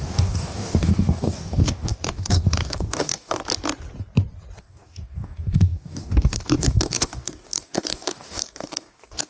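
Snowboard binding ratchet straps being cinched: two runs of rapid, sharp clicks, the second starting about six seconds in, over a rustle of handling.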